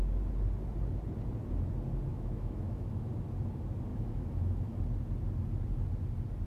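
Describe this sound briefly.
A car pulling away from a standstill and accelerating, heard inside the cabin.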